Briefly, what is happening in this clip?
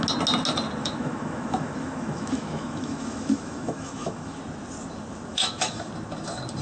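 Gasoline pouring through a plastic funnel into a Coleman pressure lantern's fuel tank.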